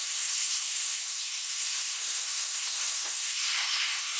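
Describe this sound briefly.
Plasma cutter cutting the sheet-steel body panel of a 1964 Toyota Land Cruiser FJ40, a loud, steady hiss of the air-plasma jet.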